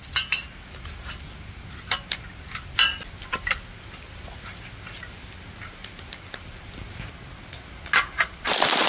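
Wood campfire crackling, with scattered sharp pops spread irregularly through the burning firewood. Near the end, a much louder, steady hiss-like rush of noise cuts in.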